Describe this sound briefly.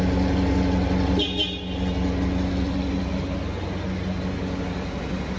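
Mercedes-Benz 450 SL's 4.5-litre V8 idling steadily.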